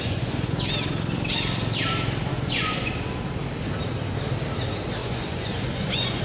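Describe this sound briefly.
Birds calling.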